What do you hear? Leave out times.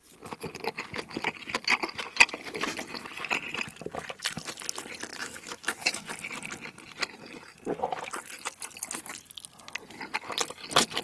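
Close-miked eating of pork-and-rice soup: a spoon stirring and scooping in the broth, slurping and chewing, with many small wet clicks.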